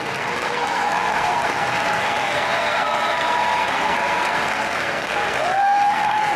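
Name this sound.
applause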